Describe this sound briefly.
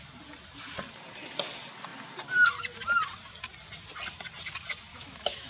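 Baby macaque crying for its mother.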